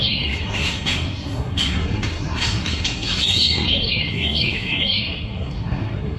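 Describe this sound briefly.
Birds chirping.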